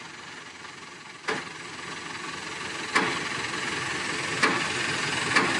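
The lifting machine's engine runs and gradually builds as it takes up the weight of a tank engine hanging in chains and straps. Four sharp metallic knocks come at intervals as the rigging tightens at the start of a gentle lift.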